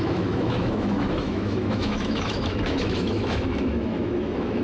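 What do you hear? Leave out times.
Ghost train dark-ride car rumbling along its track.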